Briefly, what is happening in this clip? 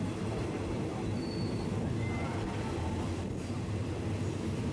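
A moving passenger train heard from an open carriage window.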